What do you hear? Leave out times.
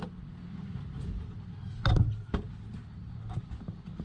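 Scattered short clicks and knocks over a low steady rumble.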